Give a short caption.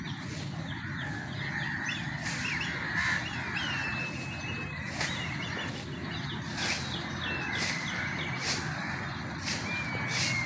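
Crows cawing repeatedly.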